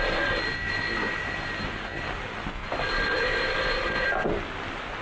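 Telephone bell ringing twice, steady rings with a short gap between them; the second ring ends in a click.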